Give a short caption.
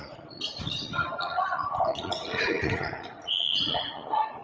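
Basketball game sounds: sneakers squeaking on the court in short, high chirps, with the ball bouncing and voices in the background.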